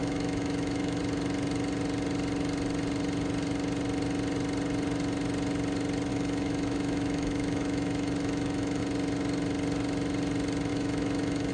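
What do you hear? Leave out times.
Steady machine-like drone holding one pitch.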